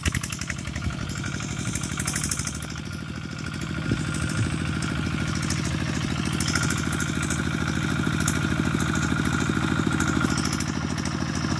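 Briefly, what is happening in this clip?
Single-cylinder diesel engine of a Kubota two-wheel walking tractor chugging steadily under load while pulling through the ground.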